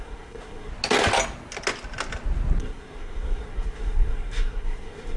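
A metal tool or part clinks sharply against a hard work surface about half a second in, followed by a few lighter clicks of small hand tools and parts being handled.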